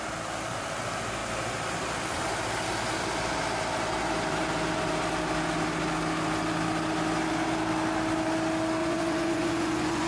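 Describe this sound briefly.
Sonalika 110 HP 4WD tractor's diesel engine running steadily under load while pulling a mouldboard plough.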